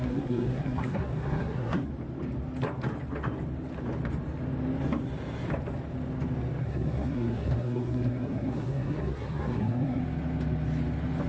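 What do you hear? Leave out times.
Kato HD512 crawler excavator's diesel engine running steadily under digging load, heard from inside the operator's cab, with a faint wavering whine from the hydraulics as the bucket scoops and lifts wet mud.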